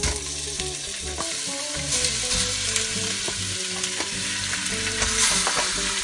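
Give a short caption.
Chopped pork sizzling as it fries in hot oil with sautéed garlic and onion in a stainless steel pot.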